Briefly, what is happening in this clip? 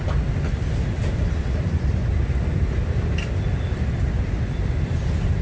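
Steady low rumble of street background noise, with a few faint light ticks.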